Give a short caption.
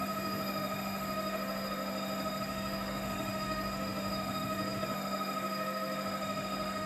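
Steady mechanical drone of a helicopter: a low hum with several fixed higher tones over an even rushing haze, unchanging throughout.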